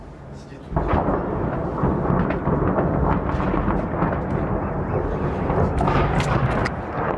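Multiple-rocket-launcher shelling from a BM-27 Uragan: a long rolling rumble that starts suddenly about half a second in and runs on, crackling with many overlapping rocket blasts.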